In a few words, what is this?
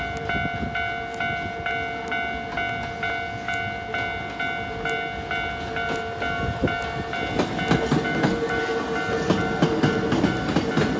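level crossing bell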